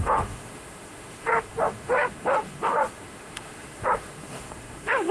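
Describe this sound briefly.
Groenendael Belgian Shepherd dogs barking.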